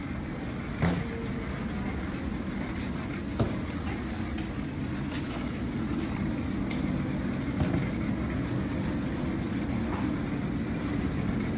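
Steady low mechanical drone of airport ground machinery, heard from inside an enclosed jet bridge, with three sharp knocks about a half, three and a half and seven and a half seconds in.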